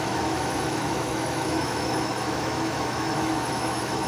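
iRobot robot vacuum's self-emptying dock running its suction motor, sucking the dirt out of the robot's bin into the bag inside the base. A loud, steady rush of air with a high whine.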